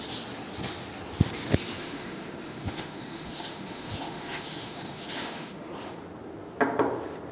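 Chalkboard eraser rubbing chalk writing off a blackboard: a steady scrubbing with a couple of light knocks about one and a half seconds in, stopping about five and a half seconds in.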